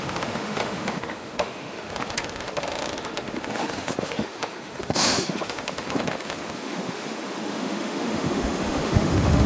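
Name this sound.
wind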